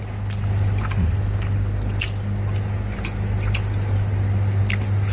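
A person chewing a mouthful of mok pa, Lao fish steamed in banana leaf, with scattered soft mouth clicks over a steady low hum.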